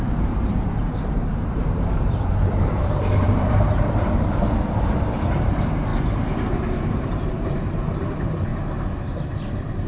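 A passing train, rumbling steadily with most of its sound low down, swelling to its loudest about three and a half seconds in and then slowly fading.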